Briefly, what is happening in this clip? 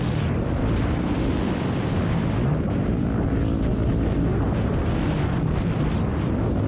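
On-board sound of a dirt bike's engine running under way, its note rising and falling with the throttle as the bike accelerates and slows.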